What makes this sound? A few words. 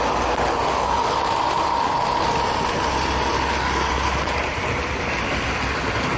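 model train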